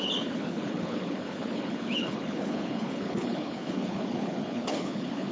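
Javan myna giving two short, high chirps about two seconds apart, over a steady background hiss. A sharp click and then a louder tap follow later.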